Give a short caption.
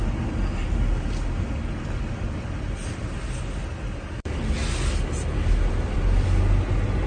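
Road noise inside a moving car at speed: a steady low rumble of tyres and engine.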